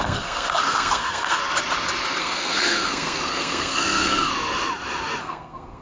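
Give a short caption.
Freewing F-22's twin 90mm electric ducted fans whining at taxi throttle, with wind rushing on the microphone. The whine wavers.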